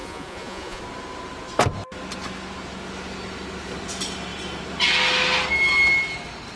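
A car door shuts with a sharp thump about one and a half seconds in. Steady street noise with a low hum follows, and a louder rush of noise rises from about five seconds and fades by six and a half.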